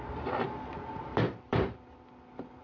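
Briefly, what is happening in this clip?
Sharp metal clinks and knocks of a long steel tool working in the bore of an aluminium 4L60E transmission pump cover. A few come scattered.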